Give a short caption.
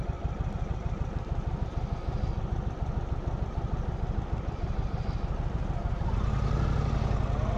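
Indian Chief Vintage's air-cooled V-twin engine running at low revs with distinct, rapid firing pulses.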